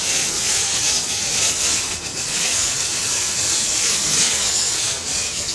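Thin plastic bag crinkling and rustling steadily as it is handled and pulled off a wooden nest box, with a trapped house sparrow inside the bag.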